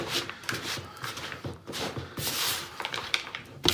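Silicone spatula stirring stiff cookie dough with chocolate chunks in a plastic mixing bowl: irregular scraping and squelching strokes, with a sharper knock near the end.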